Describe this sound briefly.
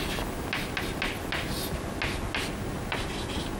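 Chalk writing on a chalkboard: a string of about ten short, faint taps and scrapes at irregular intervals as the strokes of letters and symbols are made.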